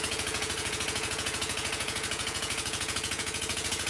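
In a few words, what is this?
drilling rig engine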